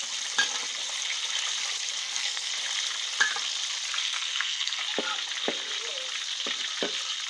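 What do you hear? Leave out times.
Asian sea bass frying in hot oil in a steel wok, a steady sizzle.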